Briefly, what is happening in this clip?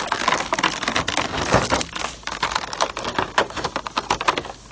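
Cardboard box and clear plastic blister packaging of a Pokémon pin collection being unpacked by hand.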